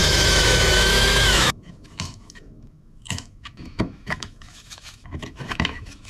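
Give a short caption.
Power drill boring a dowel hole into a wooden stair tread.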